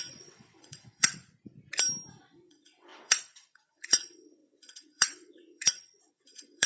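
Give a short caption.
Hinged lid of a brass Zippo-style lighter (a high-grade replica) repeatedly flipped open and snapped shut: about eleven sharp metallic clicks, irregularly spaced, several with a short high ring, the lighter's characteristic clink.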